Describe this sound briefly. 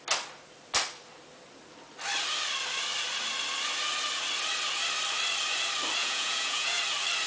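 Small Lego Technic electric motors whining steadily through plastic gearing as the model spider crane moves.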